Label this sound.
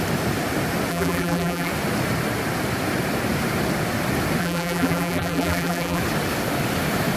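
river rapids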